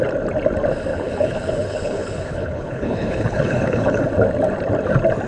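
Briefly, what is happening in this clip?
Underwater ambience of a scuba dive: a steady muffled rush.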